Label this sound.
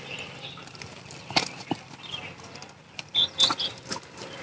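footsteps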